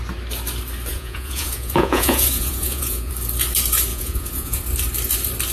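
Light, scattered clinks and rattles of a tangled metal chain necklace being handled and picked at.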